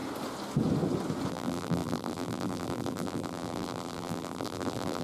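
Heavy rain falling steadily in a thunderstorm. About a second in, a sudden thunderclap breaks in and rumbles on for about a second.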